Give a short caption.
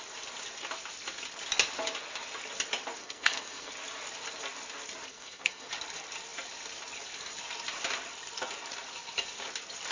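Kitchen faucet spray hissing steadily onto live crawfish in a stainless steel sink, with scattered small clicks and a few louder knocks as the crawfish are handled against the metal.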